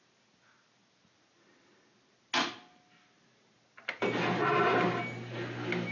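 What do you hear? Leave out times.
Washing machine starting its test cycle.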